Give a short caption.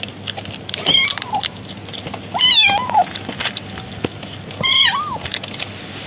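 Kitten meowing.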